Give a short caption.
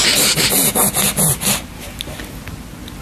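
A baby making a silly huffing noise.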